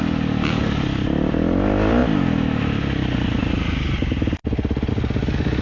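Off-road motorcycle engine running and revving, its pitch rising and falling several times; the sound drops out for an instant about four seconds in, then the engine carries on.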